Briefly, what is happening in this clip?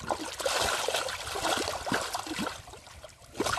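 Hands sloshing and splashing in shallow muddy water while groping in the mud for catfish, with irregular trickles and splashes.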